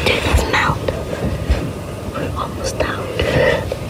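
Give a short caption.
A person whispering in short, broken phrases, with scattered clicks and rustles close to the microphone.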